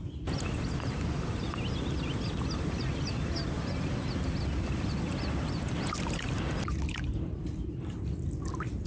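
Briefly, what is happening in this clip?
Outdoor water-side ambience.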